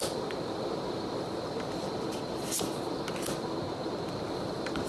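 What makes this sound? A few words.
trading cards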